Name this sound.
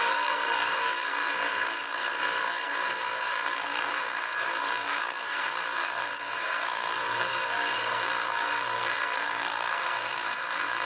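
belt sander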